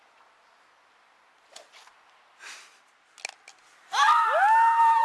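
A golf club strikes the ball with a sharp click about three seconds in. Just under a second later loud, sustained screaming breaks out in celebration of the shot.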